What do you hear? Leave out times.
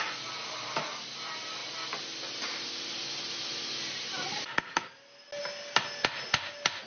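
Hammer blows on wood.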